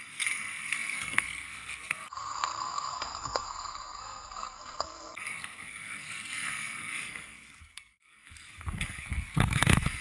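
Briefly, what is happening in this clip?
Ice hockey play heard from a camera mounted in the goal net: skates scraping the ice and sticks clattering.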